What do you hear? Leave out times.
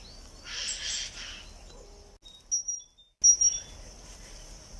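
Birds singing and calling in bare spring woodland.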